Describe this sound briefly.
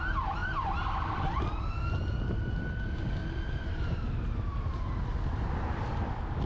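Emergency-vehicle siren.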